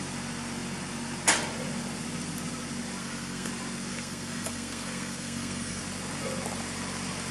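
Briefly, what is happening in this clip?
Kubota compact tractor's diesel engine running steadily at an even speed.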